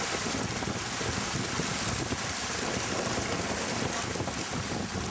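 Wind buffeting the microphone over the rush of water along a Duncanson 18 sailing yacht's hull as it sails through waves. The low gusting rumble is steady throughout.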